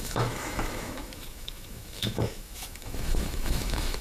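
Small Christmas decorations being handled and set down on a tier tray: a few scattered light taps and clicks.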